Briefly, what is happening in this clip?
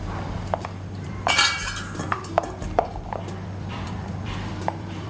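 Knocks, clicks and scraping of a mixer-grinder jar being tipped and emptied of coarsely ground bengal gram into a plastic bowl.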